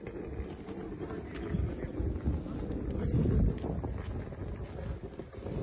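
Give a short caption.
Indistinct voices over steady outdoor noise.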